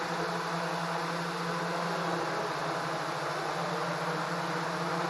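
Large octocopter's eight brushless motors and 12-inch carbon propellers holding a steady drone-like buzz in a hover.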